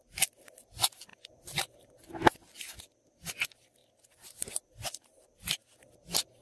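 Glossy slime being squeezed and stretched by hand, giving a dozen or so short, sharp pops and clicks as trapped air bursts. The loudest comes about two and a half seconds in.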